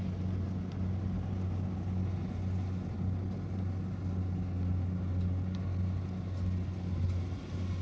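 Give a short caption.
Kubota combine harvester's diesel engine running under load while it cuts and threshes rice: a steady low drone.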